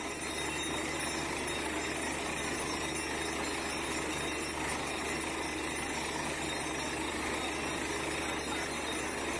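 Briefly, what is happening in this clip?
Truck-mounted borewell drilling rig and its air compressor running steadily.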